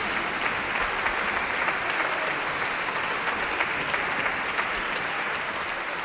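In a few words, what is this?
applause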